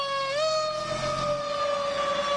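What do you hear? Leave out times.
Fire engine siren winding slowly down in pitch with two brief rises, the long coast-down of a mechanical Q-type siren. After a cut comes a stretch of rushing traffic and engine noise with a short steady high tone and a steady low hum.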